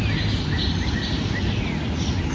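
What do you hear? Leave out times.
Several wild birds chirping and calling in short notes and quick falling whistles, over a steady low rumble.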